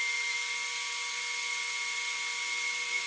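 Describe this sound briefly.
CNC machining center spindle whining at high speed as a two-flute ball end mill cuts plastic, with a hiss of cutting noise.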